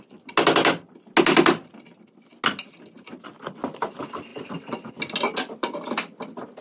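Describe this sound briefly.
Hammer blows in short bursts at irregular intervals, nailing a washing-machine outlet box's metal mounting brackets to wooden wall studs.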